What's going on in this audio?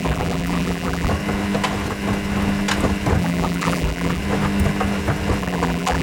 Sound effects > Other mechanisms, engines, machines
Washing machine, close perpective, with a coin inside.